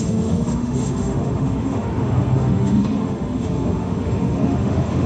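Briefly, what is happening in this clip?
Volgabus-5270 city bus heard from inside while driving: steady low engine and road rumble.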